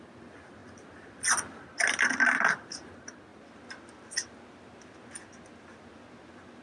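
Rasping, scraping handling noise as the end of a rolled-gauze (Kerlix) wrap around a pillow splint is secured. A short burst comes about one and a half seconds in and a louder, longer one runs from two to nearly three seconds in, followed by a few light clicks.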